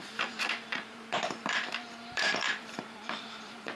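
Wooden toy building blocks clacking and knocking as a toddler picks them up and sets them down one after another: a string of irregular sharp knocks, loudest about two and a half seconds in.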